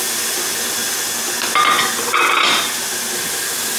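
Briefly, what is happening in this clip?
Metal cookware and utensils clattering at the stove: a clink.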